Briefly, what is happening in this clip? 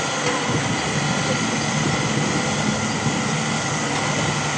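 Diesel engine of a grapple-loader truck running steadily while its hydraulic boom and claw load yard debris, with a steady high whine above the engine.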